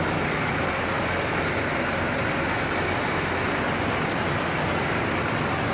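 Steady low rumble of an idling diesel semi truck, with a few faint clicks early on.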